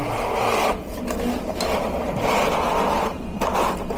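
Inventer IV14-Zero ventilator fan being pulled out of its foam-lined wall tube while still running: a faint whir with soft plastic scraping and rubbing.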